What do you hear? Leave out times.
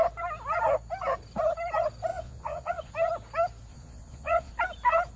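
A pack of beagles baying as they run a rabbit track, several hounds giving tongue together in quick, overlapping calls; the steady cry means the hounds are on the rabbit's scent.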